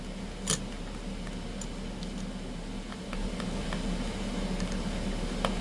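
Small clicks and taps as a pencil marks screw holes through an aluminium bracket held on a fiberboard base, with one sharper click about half a second in, over a steady low room hum.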